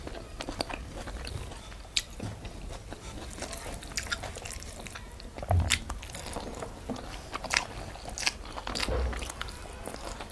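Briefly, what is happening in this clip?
Close-up eating sounds: chewing and mouth clicks as rice, moong dal and egg omelette are eaten by hand, with fingers mixing rice on a steel plate. Irregular sharp clicks throughout, a few of them louder.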